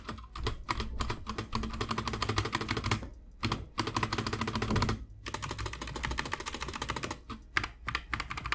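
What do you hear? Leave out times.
Fast typing on a Blitzwolf BW-KB2 tenkeyless mechanical keyboard with Gateron Red linear optical switches: a dense run of keystroke clicks, broken by a few brief pauses. The switches sound a little noisy for linears.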